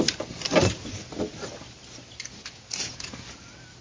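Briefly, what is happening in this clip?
A goat moving about close by on a wooden deck: scattered taps and knocks, a few louder ones.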